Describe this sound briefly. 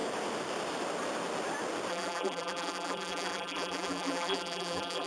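Airflow buffeting the microphone during a paragliding flight: a steady loud rush.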